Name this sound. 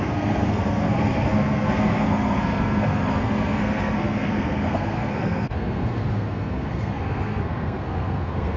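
road traffic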